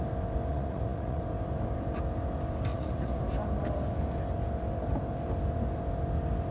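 Steady low mechanical rumble with a constant hum, broken by a few light clicks between about one and a half and three and a half seconds in.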